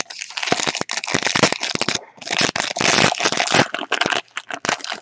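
Wrapper of a 2018 Panini Unparalleled football card pack crinkling loudly as it is handled and opened, in two long stretches with a short pause a little before the middle.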